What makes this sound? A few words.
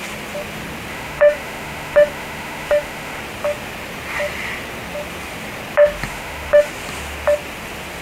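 ticking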